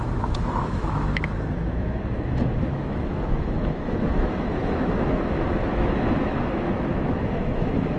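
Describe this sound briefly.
Riding an electric scooter through city streets: steady wind rumble on the microphone mixed with traffic noise.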